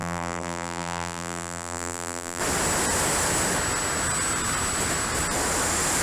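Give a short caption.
Onboard sound of an RC aerobatic airplane in flight: the motor and propeller running under heavy wind rush across the microphone.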